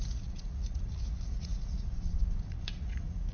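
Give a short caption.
Cut paper strips being picked up and handled, giving a few brief rustles and light ticks.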